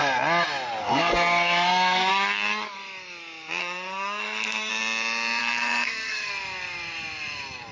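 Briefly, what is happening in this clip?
An RC buggy's 32cc two-stroke petrol engine revving up and down as the car is driven.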